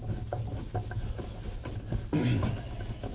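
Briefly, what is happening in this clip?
Light metallic clicking and scraping of a hand tool turning out a small 5/16 screw on a car's fuel filler neck.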